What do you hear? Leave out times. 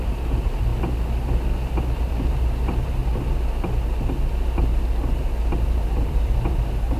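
Steady low rumble of a car driving on a wet road in heavy rain, heard from inside the cabin.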